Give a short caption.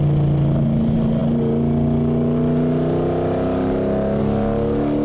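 Race car engine heard from inside the cockpit while lapping an oval. Its pitch falls and climbs again several times as the driver lifts for the turns and gets back on the throttle down the straights.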